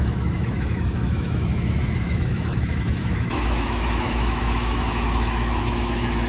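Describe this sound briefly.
Steady mechanical hum with background hiss.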